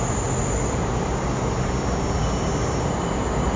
走 ‧ 讀桃米 人文空間, Taomi Ln., Puli Township - Insect sounds
Insect sounds
Zoom H2n MS+XY